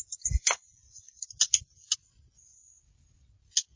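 Computer mouse clicking quietly while menu items are chosen. There is a quick cluster of clicks with a soft thump in the first second, a few more around one and a half to two seconds in, and one single click near the end.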